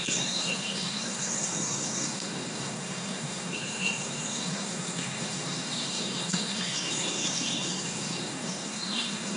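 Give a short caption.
Woodland birds singing in the dawn chorus: many short chirps and trills from several birds overlapping over a faint steady hiss.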